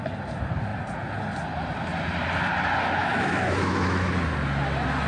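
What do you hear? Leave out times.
Road traffic: a motor vehicle passes close by.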